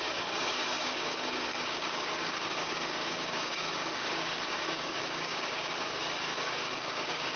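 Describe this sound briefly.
Small single-cylinder petrol engine running steadily, belt-driving a Ford car air-conditioning compressor.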